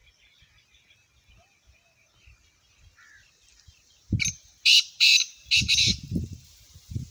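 Black francolin calling: a loud, harsh series of about five grating notes, starting about four and a half seconds in. A low rumbling noise comes in under the last notes.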